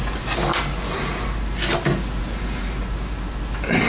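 Hands working plasticine clay on a sculpture armature: a few short, scattered taps and clicks over a faint low hum.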